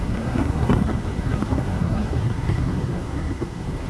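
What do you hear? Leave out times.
Wind buffeting the microphone and rushing water from a rigid inflatable boat planing at speed, with its Yamaha 80 outboard running underneath.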